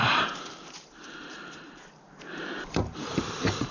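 A short, loud breathy sniff right at the start, then about three seconds in a sharp knock and a few lighter taps of a metal multitool's pliers against wooden dock boards.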